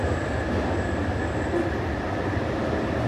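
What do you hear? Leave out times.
Inside a London Underground 1996 Tube Stock carriage, the train accelerating.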